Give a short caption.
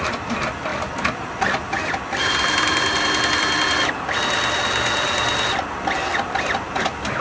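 Stepper motors of a CNC pen plotter moving the pen along its drawing path.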